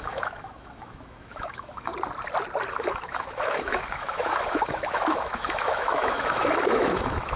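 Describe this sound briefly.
A hooked small tarpon thrashing and splashing at the surface as it is brought to the bank, in repeated irregular splashes.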